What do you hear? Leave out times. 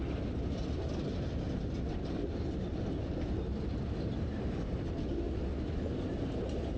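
A diesel-hauled train passing close by on the track.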